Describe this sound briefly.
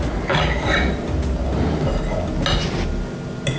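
Knife and fork scraping and clinking against a plate while cutting through a baked egg-and-lavash casserole and lifting out a slice. Scattered sharp clicks.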